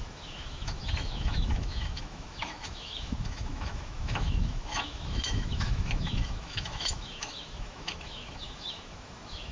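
Irregular metallic clicks and clinks of small gears and parts being handled and worked into the front axle of a John Deere 2320 compact tractor. Low knocking and rubbing of handling runs under them.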